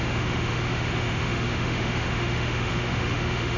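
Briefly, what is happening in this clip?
Piper Arrow's single piston engine and propeller droning steadily in the cabin in level flight: a constant low hum with a thin steady tone above it.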